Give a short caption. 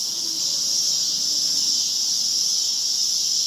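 Unbroken, high-pitched chorus of summer insects, running steadily.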